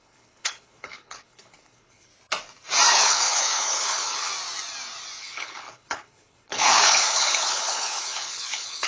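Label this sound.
power drill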